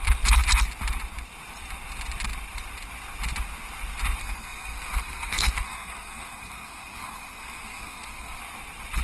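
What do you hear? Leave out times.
Mountain bike riding over a dirt singletrack: wind buffets the rider's camera microphone in uneven rumbles, over the hiss of tyres on dirt and the bike's rattles and clicks over bumps.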